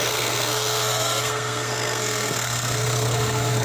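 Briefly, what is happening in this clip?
Laser engraving machine running as it marks a steel 1911 pistol slide: a steady electric buzz and hum with a constant high hiss.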